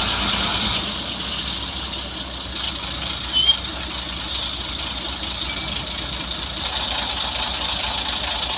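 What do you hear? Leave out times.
Heavy 8x4 flatbed truck's diesel engine running as the loaded truck drives up close on a dirt road, growing louder.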